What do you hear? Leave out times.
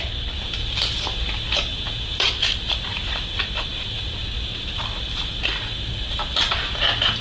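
Plastic blister pack and card being opened by hand: scattered crackles and sharp clicks.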